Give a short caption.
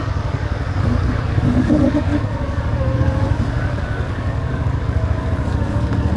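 Engine of a big-tyred off-road 4x4 working at low speed as it crawls over rocks, its pitch rising and falling with the throttle.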